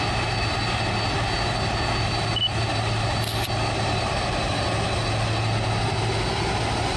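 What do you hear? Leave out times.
Boeing 747-400F's jet engines running with a steady whine over a broad rumble as the freighter rolls along the ground.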